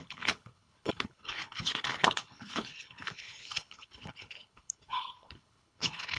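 Pages of a small paper booklet being opened and turned by hand: irregular rustling and light paper clicks, with the loudest rustle about six seconds in.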